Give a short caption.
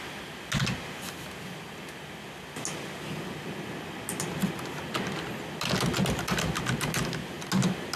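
Typing on a computer keyboard.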